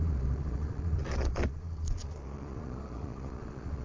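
Honda Supra GTR 150 Fi's single-cylinder fuel-injected engine idling steadily with the bike standing still, with a brief rushing noise about one and a half seconds in.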